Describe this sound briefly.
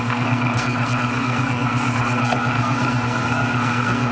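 Mini lathe running with a wooden handle spinning against a paper towel as a finish is rubbed on: a steady whir with a high, even whine.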